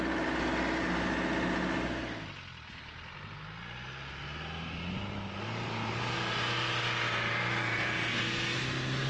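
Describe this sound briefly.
Land Rover Defender engine driving on soft sand.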